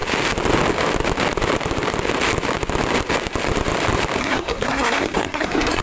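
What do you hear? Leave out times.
Fireworks display firing continuously: dense crackling and rapid bangs from ground fountains and low aerial bursts.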